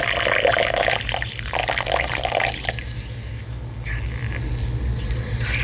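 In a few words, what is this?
pouring water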